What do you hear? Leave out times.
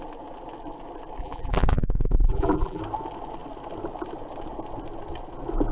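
Steady underwater drone with several faint steady tones, picked up through a camera housing.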